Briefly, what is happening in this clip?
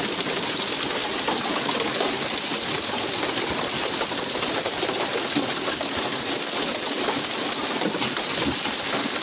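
Steady hiss of water sprayed from the fishing boat's sprinkler pipes onto the sea, with splashing as tuna are hooked on poles and swung aboard.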